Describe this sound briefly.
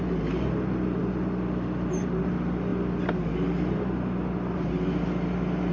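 Engine of the work machine carrying a hydraulic tree shear, running steadily at an even pitch, with a few sharp knocks as the shear is worked.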